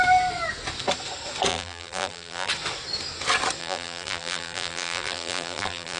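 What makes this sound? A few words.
animal call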